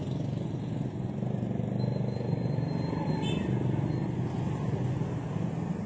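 Steady low rumble of running engines and street traffic, with a hum that holds even throughout.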